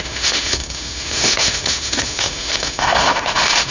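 Paper and card handled by hand: soft rustling and sliding as a small tag goes into a paper pocket and a journal page is touched, with a few light clicks and taps.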